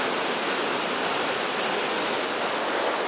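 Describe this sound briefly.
Waterfalls and river cascades pouring over rock steps: a loud, steady rush of white water.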